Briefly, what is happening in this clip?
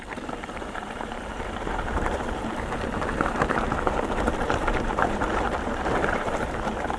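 Mountain bike rolling over a rough trail: steady tyre and rattling noise with scattered knocks.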